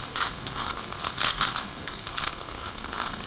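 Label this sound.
Rubik's cube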